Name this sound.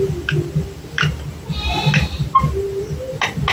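clicks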